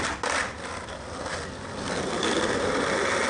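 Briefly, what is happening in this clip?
Skateboard on a street.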